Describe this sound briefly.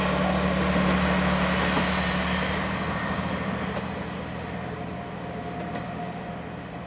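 JR West KiHa 120 single-car diesel railcar running by: a steady diesel engine drone with wheel-on-rail noise.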